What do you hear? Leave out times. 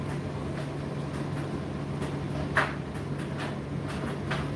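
Indesit IDC8T3 condenser tumble dryer running mid-cycle: a steady motor-and-fan hum with irregular light clicks and knocks scattered through it, one sharper knock near the three-quarter mark.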